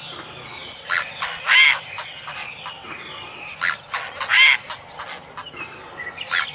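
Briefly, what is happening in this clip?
Herons giving loud, harsh calls, about twenty short ones at irregular intervals, with fainter bird chatter going on steadily behind them.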